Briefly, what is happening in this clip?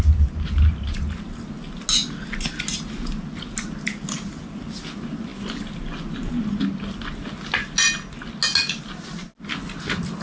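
Forks and spoons clinking and scraping against plates during a meal, in scattered, irregular sharp clinks, with a few dull low knocks among them.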